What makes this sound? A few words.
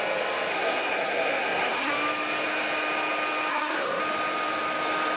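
hair dryer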